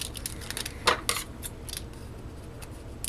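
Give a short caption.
A hockey trading-card pack being handled and cut open with scissors: the wrapper rustling and crinkling, with scattered sharp clicks and snips.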